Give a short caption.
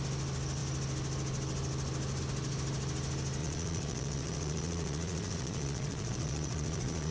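Robinson R44 Raven II helicopter heard from inside the cockpit in cruise flight: the steady drone of its Lycoming six-cylinder engine and rotors, with a strong low hum under a broad rush.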